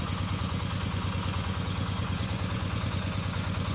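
The small engine of a bored-pile drilling rig running steadily, with a fast, even pulsing beat.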